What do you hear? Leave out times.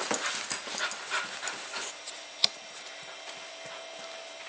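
German Shepherd puppy panting close to the microphone.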